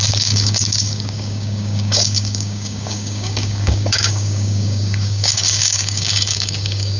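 Clusters of sharp clicks and light metallic jingling from fishing tackle as a freshly caught fish is swung in and held up on the line, over a steady low hum.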